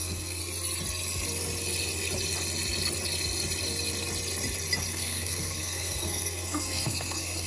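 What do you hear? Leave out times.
Coffee machine running, a steady pump hum with water flowing through it.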